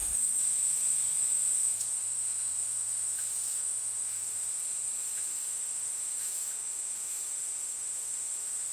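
Steady high-pitched insect chirring in the background, with a faint low hum that fades out about one and a half seconds in and a few faint light ticks.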